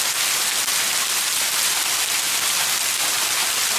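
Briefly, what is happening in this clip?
Steady rain falling on a garden fish pond, a dense patter of drops splashing into the water surface.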